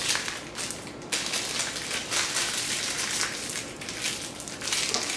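Slippery plastic fruit-snack pouch crinkling and crackling as it is squeezed and pulled at by hand in a failed attempt to tear it open.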